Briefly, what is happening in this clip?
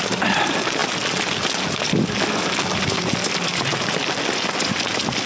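Running footsteps with rustling and scattered knocks over a steady noisy hiss.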